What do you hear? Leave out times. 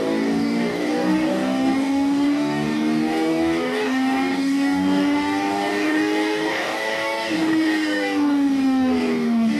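A 2013 Yamaha R1's crossplane inline-four, which fires unevenly, makes a full-throttle pull on a motorcycle dyno.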